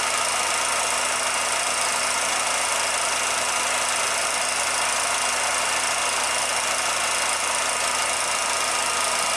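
16mm film projector running, a steady, unchanging mechanical whir and hiss with a few faint steady tones in it.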